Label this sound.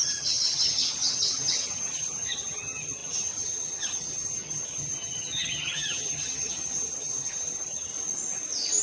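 birds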